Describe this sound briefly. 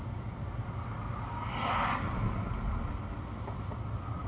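A car's engine and road noise, heard from inside the cabin as a steady low rumble while the car pulls away from a stop and picks up speed.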